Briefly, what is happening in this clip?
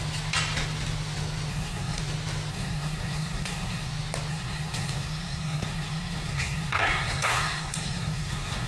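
Filament being handled and loaded into a Creality CR-6 SE 3D printer: a few sharp clicks and taps over a steady low hum.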